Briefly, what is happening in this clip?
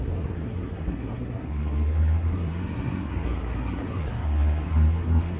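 Steady low rumble of road traffic on the concrete bridge overhead, swelling and fading as vehicles cross.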